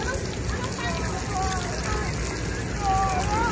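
Splash-pad water jets spraying with a steady hiss, with faint voices calling in the background.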